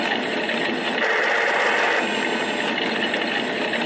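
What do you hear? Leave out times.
Simulated B-25 radial engine sound from a ShockWave sound module playing through speakers in a model's nacelles, running steadily.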